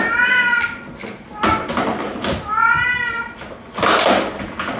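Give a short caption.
Turkish Van cat meowing.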